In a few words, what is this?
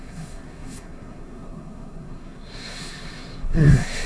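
sigh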